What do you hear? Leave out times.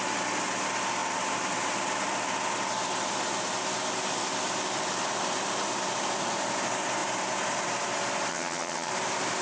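Hanna tunnel car wash machinery running: conveyor, rotating wrap-around brushes and spray arches, a loud steady mechanical hum with several steady tones.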